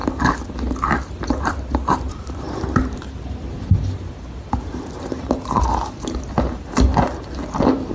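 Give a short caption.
Wet lump chalk being bitten and chewed.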